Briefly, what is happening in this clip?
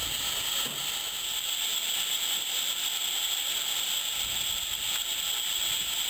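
Steam locomotive venting steam: a loud, steady hiss that runs on without a break, over an uneven low rumble.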